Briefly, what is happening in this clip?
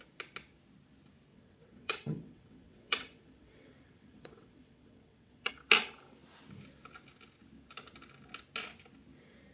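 Uncorking a miniature glass wine bottle with a tiny pocket-knife corkscrew: a scattering of small, sharp clicks and taps of metal, cork and glass in the fingers.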